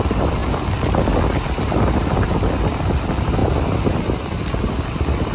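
Creek water rushing over a low weir, a loud steady rush full of small splashes.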